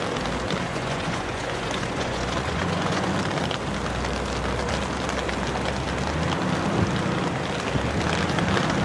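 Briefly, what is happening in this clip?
Heavy rain falling, a dense patter of drops, with a low hum that comes and goes underneath.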